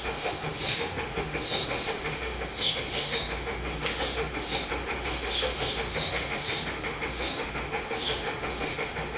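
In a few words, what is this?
scissors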